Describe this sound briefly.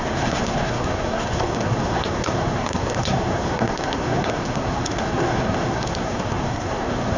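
Wood fire crackling, with sharp irregular pops scattered throughout, over a steady hiss of rain.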